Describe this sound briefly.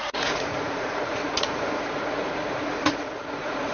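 LEGO plastic bricks being handled and pressed together: scattered sharp clicks and taps.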